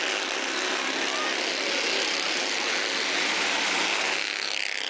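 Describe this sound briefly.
A pack of Bandolero race cars' small engines buzzing at racing speed as they circle the track.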